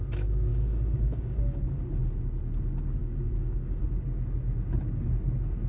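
Steady low rumble of a car's engine and tyres heard from inside the cabin while it drives along at road speed, with a single brief click about half a second in.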